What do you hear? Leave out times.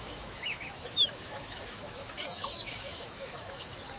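Crested bunting calling.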